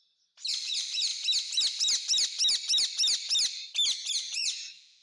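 A rose-ringed (Indian ringneck) parakeet gives a loud run of harsh, repeated screeches, about four a second for some four seconds, starting about half a second in after a few faint chirps.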